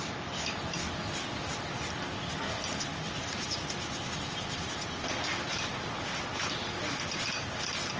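A small stiff brush scrubbing grime off the speedometer gear housing on a motorcycle's front wheel hub, in quick repeated strokes.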